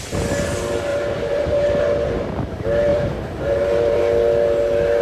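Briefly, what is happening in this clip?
A train rolling on the rails behind steam locomotive 5917, heard from a carriage window.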